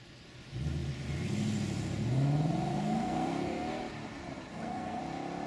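2012 Ford Mustang Boss 302's 5.0 L V8 on its factory exhaust, side-exit pipes still closed off by restrictor plates, accelerating hard away. The engine note climbs in pitch from about a second in, eases briefly near four seconds in, then climbs again.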